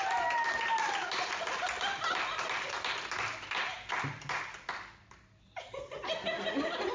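A small group clapping and cheering. A gliding vocal whoop is heard at the start. The clapping dies away about four and a half seconds in, followed by chatter and laughter.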